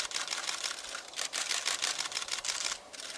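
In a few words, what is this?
clicking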